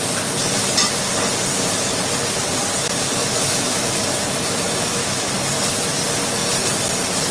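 Fish frying in a covered pan: a steady sizzle, with one light click about half a second in.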